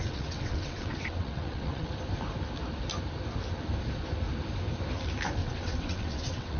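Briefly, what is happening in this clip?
Pomeranian chewing food, with wet mouth smacks and a handful of sharp clicks spread through, over a steady low background hum.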